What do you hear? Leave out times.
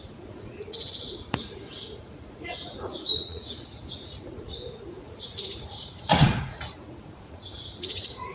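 Small birds chirping, with short high calls that slide downward.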